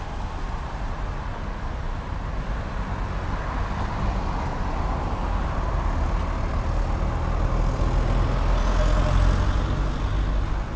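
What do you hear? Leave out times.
Street traffic.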